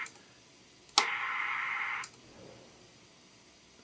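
President Grant CB radio receiver hiss from its speaker, switched on and off as front-panel buttons are pressed. The hiss cuts out just after the start, comes back with a sharp click about a second in, and cuts out again about a second later. He is trying the Local/DX setting, which he takes to be a noise blanker for local reception.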